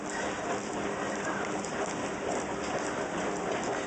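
Table knife spreading chicken and stuffing sandwich filling across a slice of bread: faint, irregular soft scraping with small ticks.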